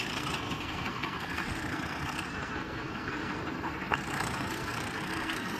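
Rubble stones being set down by hand, with two sharp knocks of stone on stone, one about four seconds in and one near the end, over a steady noisy site background.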